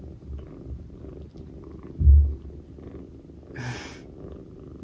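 A kitten purring steadily, close to the microphone, with a low thump about two seconds in and a brief rustle near four seconds.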